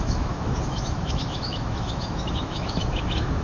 Chaumont-Gistoux, Belgique - Swallows
Swallows concert near an old farm. It was the end of the nap, they all went in the wind just after the recording.